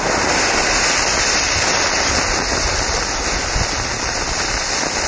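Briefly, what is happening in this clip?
Homemade sorbitol–potassium nitrate solid rocket motor firing.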